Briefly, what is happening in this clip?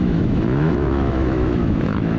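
Motocross dirt bike engine revving hard and falling back over and over as the rider works the throttle and shifts gears, heard up close from the rider's own helmet camera.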